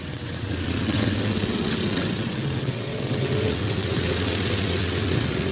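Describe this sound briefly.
Motorcycle engine idling, its speed wandering up and down.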